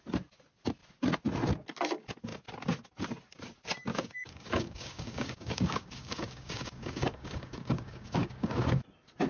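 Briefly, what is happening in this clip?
Hands handling clear plastic food storage boxes and the food going into them: many light clicks, taps and knocks of eggs, plastic lids and containers being set down and moved.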